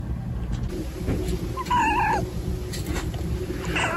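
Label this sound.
cat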